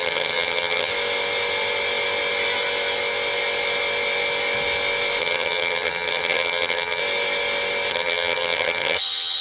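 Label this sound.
machine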